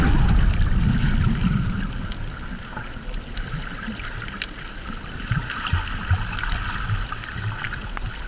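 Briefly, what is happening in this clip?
Muffled underwater sound picked up by a GoPro in its waterproof housing.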